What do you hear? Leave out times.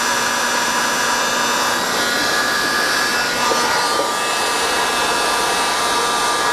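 Electric heat gun running steadily, a loud rush of blown air over a constant motor whine, while it shrinks heat-shrink tubing onto soldered wire joints.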